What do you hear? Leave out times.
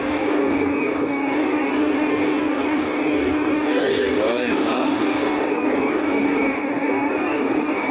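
Tractor engine running at a steady pace, heard from inside the cab while driving: a constant hum with no change in speed.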